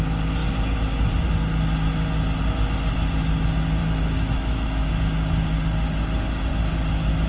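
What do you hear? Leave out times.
Marina travel lift's engine running steadily as it lowers a 32-foot cruiser, a constant drone with a low rumble underneath.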